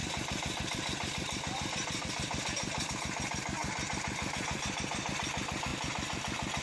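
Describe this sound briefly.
Single-cylinder diesel engine of a two-wheel walking tractor pulling a loaded firewood trailer, running with a steady, even beat.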